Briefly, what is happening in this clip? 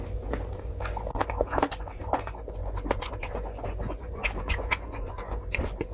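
Close-miked eating sounds of a person eating by hand: chewing, biting into roast chicken and lip smacks, heard as many short sharp clicks, over a steady hum.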